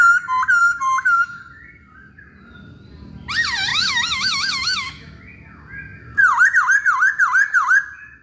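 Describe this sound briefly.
Black-throated laughingthrush singing loudly in repeated phrases of clear, rising-and-falling whistled notes, broken up by harsh rasping calls and quick rattling runs.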